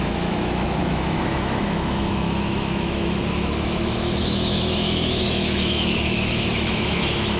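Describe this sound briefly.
Racing go-kart engine heard from onboard, running hard, its pitch rising and falling again and again through the corners.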